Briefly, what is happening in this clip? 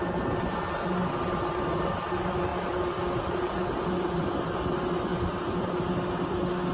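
A boat's engine running steadily: a continuous drone with a low hum and a few steady higher tones.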